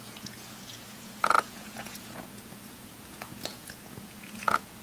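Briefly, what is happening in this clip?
Norfolk terrier chewing dry kibble: soft small clicks throughout.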